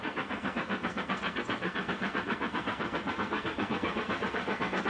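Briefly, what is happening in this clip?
GWR 5101-class 2-6-2 prairie tank No. 5199 steaming up the line with a short goods train, its exhaust beats rapid and even, getting louder as it approaches.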